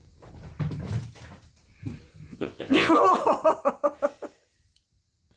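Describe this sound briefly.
A household pet vocalizing.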